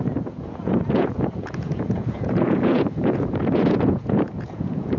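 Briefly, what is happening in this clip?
Gusty wind buffeting the microphone in uneven surges, with scattered short knocks.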